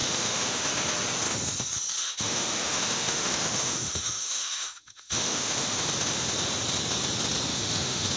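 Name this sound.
hammer drill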